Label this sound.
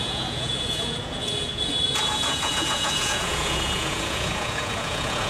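vehicle horn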